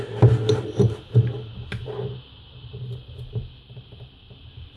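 Screwdriver working a screw in the metal end plate of an electric hydraulic power steering pump: irregular small metallic clicks and scrapes with handling knocks, busiest in the first two seconds and sparser after.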